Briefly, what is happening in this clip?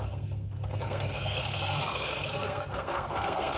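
Plastic toy crane truck pushed along a tiled floor, its wheels and gearing giving a steady whirring rattle that wavers as it is moved.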